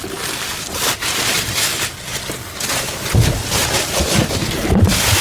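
Cardboard packaging rubbing and scraping as a boxed electric kettle is slid out of its outer carton, with a few dull knocks about three and four and a half seconds in.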